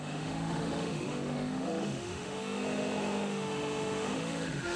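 5.3-litre LS V8 with a BTR stage 4 cam, in a small pickup, revving hard during a burnout with the rear tyres spinning. The revs climb about two seconds in, hold, dip briefly and climb again near the end.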